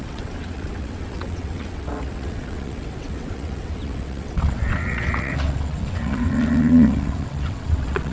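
A cow mooing once, a long low call about six seconds in, preceded by a shorter high-pitched animal call, over a steady outdoor background hum.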